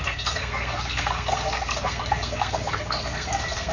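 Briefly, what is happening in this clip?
Water splashing and trickling steadily, an even hiss peppered with fine ticks.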